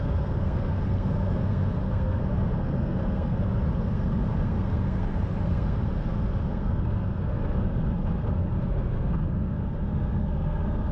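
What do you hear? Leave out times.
Motorcycle engine running steadily while riding, its hum laid over a dense, constant low rumble of wind and road noise on the camera microphone.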